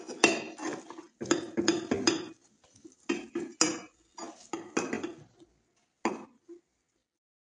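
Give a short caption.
Silicone spatula stirring and scraping churro dough around a stainless steel pot, in irregular bursts of knocking and scraping as the flour is worked into the liquid.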